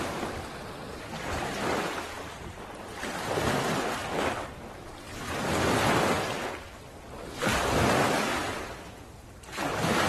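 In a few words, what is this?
surf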